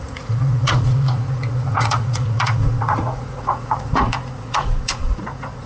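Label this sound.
bee swarm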